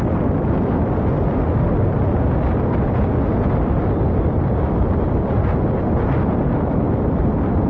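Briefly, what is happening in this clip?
Steady, loud wind rush on the microphone from a moving motorcycle, mixed with the bike's running and road noise.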